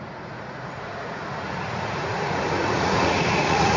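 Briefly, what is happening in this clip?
Class 390 Pendolino electric train approaching at speed on the fast line.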